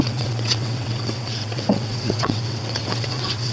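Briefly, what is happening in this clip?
Glued wormy maple strips being handled and laid together on a workbench between pipe clamps: scattered light knocks and taps of wood on wood.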